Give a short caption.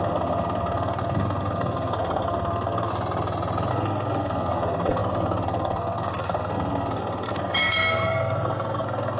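Steady truck engine drone, as of a vehicle idling or running slowly.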